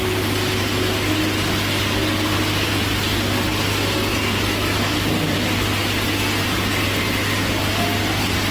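Aquarium air pump running with a steady low hum, under a constant hiss.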